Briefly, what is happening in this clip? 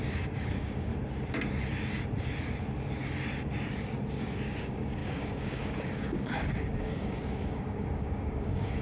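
Cloth rag rubbing and wiping a steel flange in short scratchy strokes over a steady low rumble, with a few sharp clicks.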